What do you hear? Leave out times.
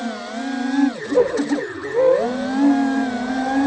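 Radio-control model plane's motor and propeller heard from on board, the pitch rising and falling constantly with the throttle.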